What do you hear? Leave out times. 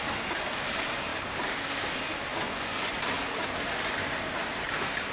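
Coffee packaging machines running: a steady mechanical din with frequent light clicks and rattles.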